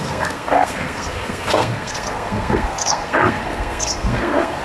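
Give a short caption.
Bernese mountain dog puppies play-fighting, giving short growls and grunts scattered through.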